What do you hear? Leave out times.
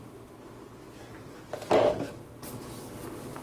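Knife cutting a soft sponge cake into wedges on a plate, the blade clicking and scraping against the plate several times.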